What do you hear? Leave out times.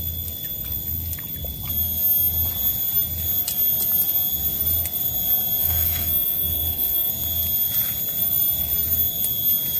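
Steady high-pitched insect drone held on one pitch.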